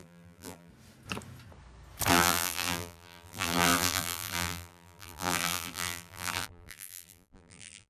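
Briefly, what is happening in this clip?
Slime being poked, squeezed and pressed by hand.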